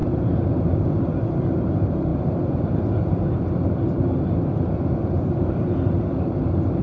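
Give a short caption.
Steady low cabin noise of a Boeing 737 jet airliner in flight: engine and airflow noise heard through the cabin wall, even and unbroken.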